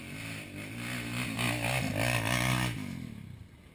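Enduro dirt bike passing close by under throttle: the engine grows louder to a peak about two to three seconds in, then drops away quickly as the bike moves off.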